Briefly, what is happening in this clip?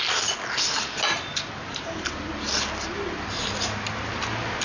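Two people eating from porcelain bowls with chopsticks: short, intermittent slurps and sucking at soup and rice.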